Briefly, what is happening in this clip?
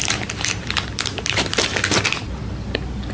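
Plastic wrapper of a Milky Way chocolate bar crinkling and tearing as it is opened.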